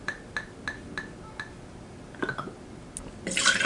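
Sweet vermouth dripping from the bottle into a steel jigger, a run of small ringing drips about three a second. Near the end the jigger is tipped into a stainless shaker tin with a short, louder splash.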